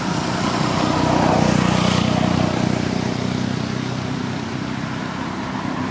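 A motor vehicle's engine hum passing by off-camera, swelling to its loudest about a second in and then slowly fading.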